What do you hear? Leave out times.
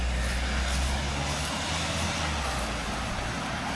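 An SUV driving past on the road.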